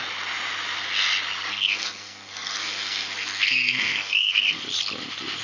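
Hot-air rework gun blowing a steady airy hiss onto a phone's circuit board, heating the solder to lift off the SIM card reader. A few short, louder sounds come about four seconds in.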